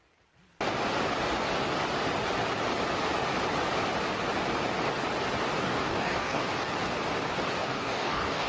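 Heavy rain lashing down on a polytunnel's polythene cover, heard from inside as a loud, steady hiss that comes in suddenly about a second in.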